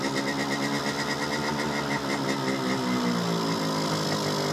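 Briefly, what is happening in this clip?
Yamaha YL2C Trailmaster 100's single-cylinder two-stroke engine running on the stand.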